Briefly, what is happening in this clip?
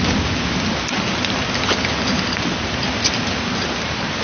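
Steady rain falling, with scattered sharp ticks.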